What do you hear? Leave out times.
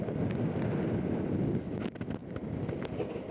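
Wind buffeting the camera microphone on a boat out on choppy water, with scattered sharp pops and cracks through the rumble.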